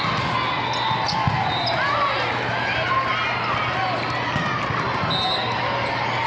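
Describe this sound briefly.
Volleyballs being struck and hitting the floor, with sharp contacts scattered through a steady din of players' and spectators' voices in a large hall.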